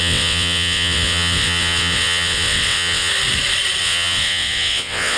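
Zip line trolley pulleys running fast along a steel cable, with wind rushing over the helmet-mounted microphone, and a faint whine that slowly falls in pitch. A knock sounds about four and a half seconds in.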